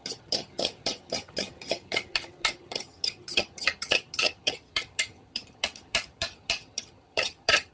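A fork scraping and tapping against the inside of a mixing bowl, short quick clicks about three or four a second, as cornbread batter is scraped out into a baking dish.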